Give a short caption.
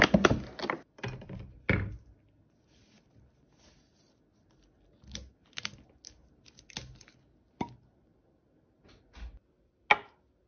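Close-up handling sounds.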